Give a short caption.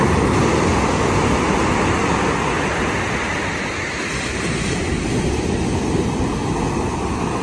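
Ocean surf breaking and washing up a sandy beach.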